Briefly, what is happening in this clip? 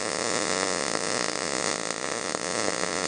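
MIG welding arc from an Eastwood MIG 250 burning solid ER70S6 wire on electrode-positive into thin low-carbon steel: a steady, unbroken crackle as a continuous bead is laid. The machine is set just under 18 volts at about 200 wire feed speed.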